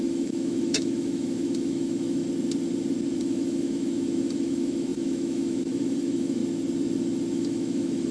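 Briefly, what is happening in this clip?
Steady low hum of an idling patrol car heard from inside its cabin, with a few scattered light clicks.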